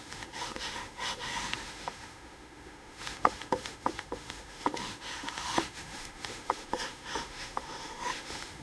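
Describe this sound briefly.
Knife slicing raw fish fillet into sashimi on a wooden cutting board.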